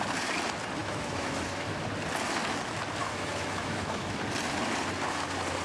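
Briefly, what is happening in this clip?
Komatsu hydraulic excavator's engine running steadily under load as its bucket tears apart a house's wooden wall, with repeated crashes and cracking of splintering wood and falling debris.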